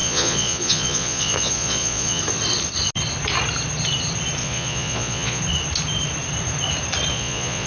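Crickets chirping: a steady high trill with a lower chirp repeating evenly a few times a second, faint throughout. A few soft clicks stand out here and there.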